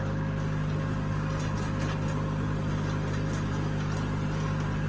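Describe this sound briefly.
Tractor engine running steadily under working load, with faint clicks and rattles over it.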